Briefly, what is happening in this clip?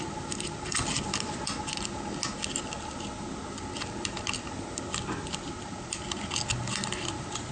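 Steel lock pick working the pins of a Chateau C970 disc padlock against a tension wrench: small, irregular metallic clicks and ticks, coming in clusters.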